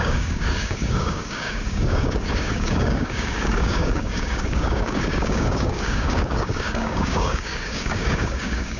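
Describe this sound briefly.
Mountain bike descending a dirt trail: wind buffeting the microphone, tyres rolling over dirt and rocks, and the bike rattling with frequent knocks over bumps.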